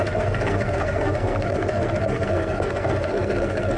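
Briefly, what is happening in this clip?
Electric meat grinder running steadily as it grinds ice cream and chocolate pieces through its cutting plate: a constant motor hum with a few faint clicks.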